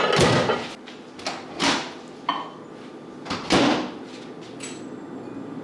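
Countertop microwave oven being handled: its door clunks open and shut with a series of sharp knocks, the loudest right at the start and another near four seconds in.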